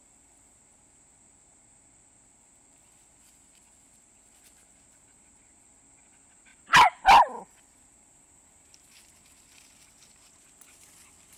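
A dog barks twice in quick succession, two short, loud barks a little over halfway through.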